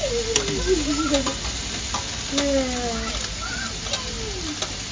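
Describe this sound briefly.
Food sizzling on a hot barbecue grill, a steady hiss. There are sharp clicks of metal tongs against the grill, and several short falling squeaks.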